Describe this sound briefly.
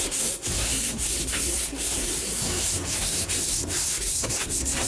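Plastic fondant smoothers rubbing back and forth over the fondant on a cake: a continuous run of quick rubbing strokes as the top edge is smoothed and pulled up sharp.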